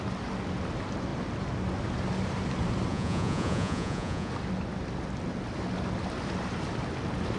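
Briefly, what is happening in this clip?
Azimut flybridge motor yacht cruising past.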